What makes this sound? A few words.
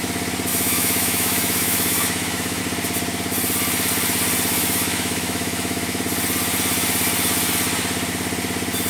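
band saw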